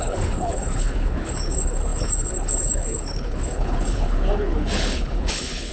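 City bus at a stop, its engine rumbling low, with two short hisses of released compressed air from its air brakes near the end.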